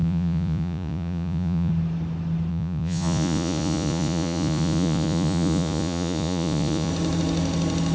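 Industrial side-hemming sewing machine running at speed for about five seconds, with a high whir and hiss. It starts abruptly about two and a half seconds in and stops sharply with a click. A steady low hum sits underneath throughout.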